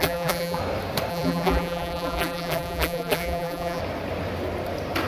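Knife blade cutting into a whole fish behind the head, giving a series of short, sharp knocks and clicks on the cutting board and bones at an uneven pace, over a steady low hum.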